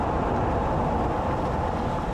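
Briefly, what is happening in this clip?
Steady rolling road noise and wind rush on a GoPro carried low over the pavement.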